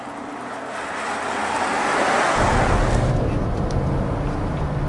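Mercedes-Benz GLB 220d driving past, its engine and tyre noise swelling as it approaches. About two and a half seconds in, this changes suddenly to a steady low rumble of the 2.0-litre four-cylinder diesel and road noise heard from inside the cabin.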